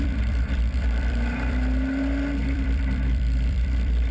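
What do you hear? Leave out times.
Hobby stock race car's engine heard from inside the cockpit, running hard at racing speed, its pitch rising and falling several times as the driver gets on and off the throttle, over a heavy steady low rumble.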